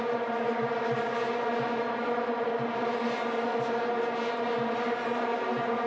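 Massed vuvuzelas blown by a stadium crowd, making a loud, steady drone on one pitch without a break.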